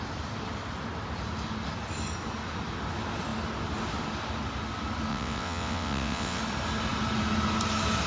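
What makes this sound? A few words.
freight train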